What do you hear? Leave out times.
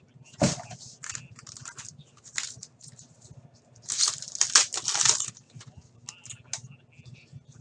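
Shrink-wrap, cardboard and foil wrapper crinkling and tearing as a sealed Upper Deck SP Authentic hockey card box and a pack inside it are opened by hand.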